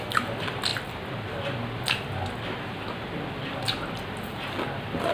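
Wet chewing and smacking of a person eating rice and fish curry by hand, with about four sharp clicks.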